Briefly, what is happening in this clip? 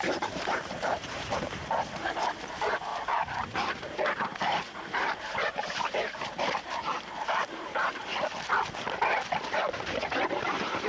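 Presa Canario and Neapolitan Mastiff puppies play-fighting, giving a near-continuous stream of short yips and barks.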